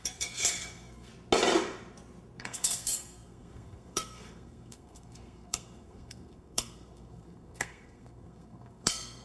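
A stainless steel pot and a metal spoon clattering against serving bowls as risotto is dished out: a quick cluster of clanks and scrapes in the first three seconds, then single sharp taps about once a second, with a loud ringing clink near the end.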